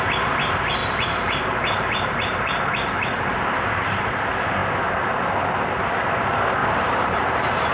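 Small birds chirping over a steady background hiss. A quick run of repeated chirps lasts for the first three seconds or so. A thin, high note repeats about once a second throughout.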